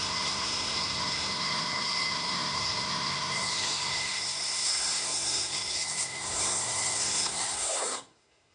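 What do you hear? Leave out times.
Milwaukee Fuel table saw cutting a slatted wooden knife-block drawer insert to width, in two passes.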